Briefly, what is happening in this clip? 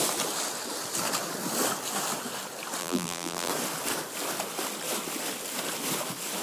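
Water rushing and splashing along a sailing boat's hull under way, with wind buffeting the microphone.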